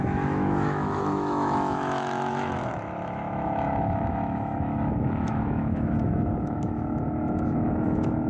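Shelby Mustang's V8 engine under power on a race track, its pitch climbing, then dropping sharply about two and a half seconds in, then holding a steady pitch.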